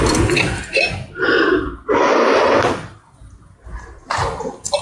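A woman breathing hard: three long, noisy breaths with gasps and sighs, then a few small clicks near the end as she drinks from a steel flask.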